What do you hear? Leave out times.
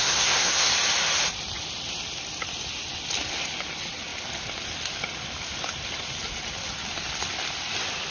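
Cast iron pot over a wood fire hissing and sizzling steadily.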